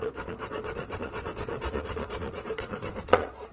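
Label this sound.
handsaw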